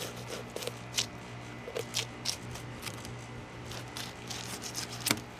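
Dexter fillet knife slicing a mutton snapper off its rib cage, with scattered small crackles and clicks as the blade cuts through the thick scales and skin and ticks over the rib bones. A steady low vent hum runs underneath.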